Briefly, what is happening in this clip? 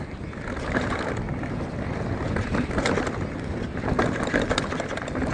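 Specialized Enduro mountain bike descending a dirt trail at speed: tyres rolling on dirt and the bike rattling, with irregular knocks and clatters over the bumps.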